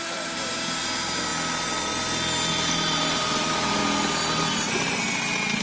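Cordless drill spinning up and boring a hole through the tractor's cab floor, its motor whine rising to speed and holding steady for about five seconds. The pitch sags a little near the end before the drill stops.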